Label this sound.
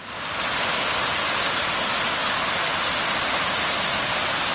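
water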